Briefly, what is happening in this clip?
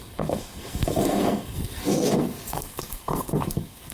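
Handfuls of raw elk meat being pushed through a canning funnel into a glass mason jar: irregular wet squishing with light knocks and clicks of the funnel and jar.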